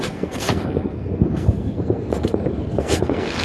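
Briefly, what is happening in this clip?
Fireworks and firecrackers going off along the street: a dense run of sharp bangs and crackling pops.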